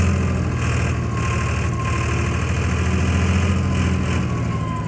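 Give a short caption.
Six-cylinder diesel engine of an old wheel loader running just after start-up.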